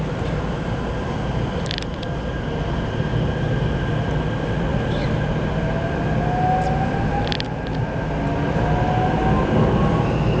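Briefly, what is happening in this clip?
Keikyu New 1000 series electric train with a Mitsubishi full-SiC VVVF inverter pulling away from a stop and accelerating, heard from inside the car.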